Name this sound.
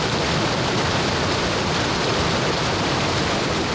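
stream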